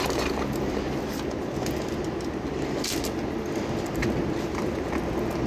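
Scattered small clicks and cracks of budgerigars pecking and husking seed, with one sharper click about two and a half seconds in, over a steady low background hum.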